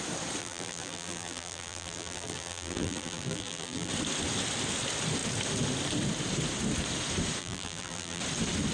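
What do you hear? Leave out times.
Heavy rain pouring through trees onto a yard.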